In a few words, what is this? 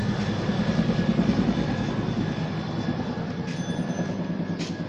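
engine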